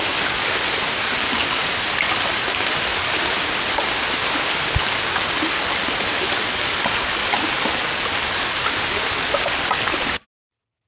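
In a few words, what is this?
water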